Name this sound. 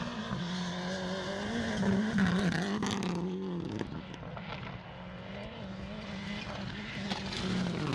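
race car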